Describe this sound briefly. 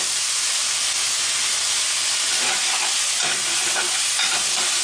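Sliced bitter melon and pork sizzling steadily in a frying pan as they are stir-fried, a wooden spatula scraping and tapping against the pan over and over.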